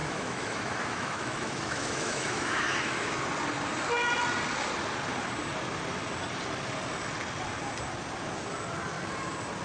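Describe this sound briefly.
Steady outdoor background noise.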